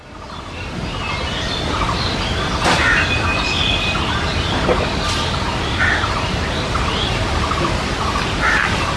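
Outdoor ambience of birds chirping and calling, fading in over the first second, with a few short sharp clicks from the squash being peeled on a boti blade.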